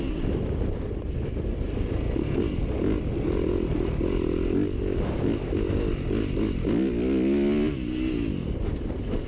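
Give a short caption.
Yamaha dirt bike engine being ridden hard, revving up and falling back over and over as the rider accelerates, shifts and backs off through the turns.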